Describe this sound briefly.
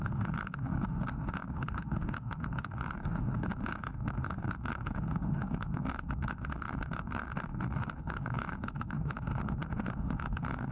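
Loud, steady wind rush on the microphone of a camera mounted on a moving bicycle, with the tyres hissing over a wet road and scattered small crackles.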